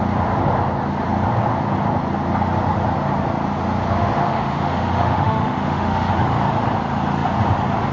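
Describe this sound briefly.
Heizohack HM 8-500K woodchipper and the tractor powering it running steadily under load, chipping logs fed in by a crane grapple.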